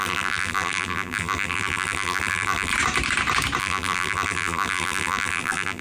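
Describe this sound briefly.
Fast typing on an OTD 356N MKII mechanical keyboard fitted with vintage Cherry MX Brown switches, POM keycaps and a polycarbonate half plate, with a vintage Cherry tactile grey switch under the spacebar.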